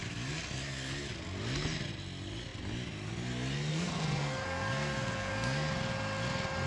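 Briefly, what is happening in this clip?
Enduro motorcycle engines revving, the pitch rising and falling over and over as the throttle is worked, with some clatter.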